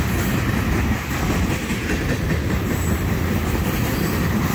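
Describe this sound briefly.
Freight cars loaded with trash containers rolling past close by: a steady noise of steel wheels on the rails, with repeated clicking as the wheels cross rail joints.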